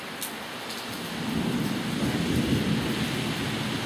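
A low rumbling noise that swells up about a second in and then holds steady.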